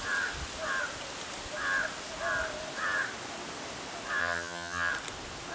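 Large-billed crow cawing: eight short, harsh caws in three quick runs.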